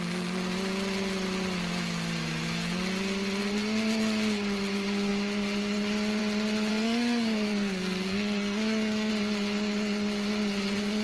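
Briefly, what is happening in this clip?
Small R/C multicopter's motors and propellers buzzing, heard from its onboard camera, the pitch constantly rising and falling as the throttle changes in flight.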